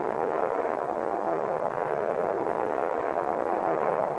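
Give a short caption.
Steady jet engine noise from F-4 Phantoms in flight, a continuous rushing sound with no distinct tones or breaks.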